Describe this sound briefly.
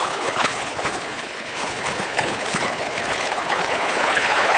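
Small sea waves lapping at the shore, a steady wash that swells and eases, with a few light clicks scattered through it.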